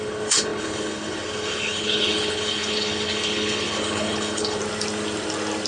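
Water hissing faintly as it runs from a freshly pierced supply line into a reverse osmosis system's filter housings, filling them, starting about one and a half seconds in. A single sharp click comes just before it, over a steady low hum.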